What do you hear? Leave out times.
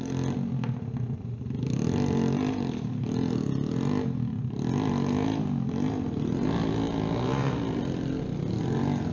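Kawasaki Z125's 125cc single-cylinder engine running at low speed through a rocky creek crossing, its pitch rising and falling with short throttle blips.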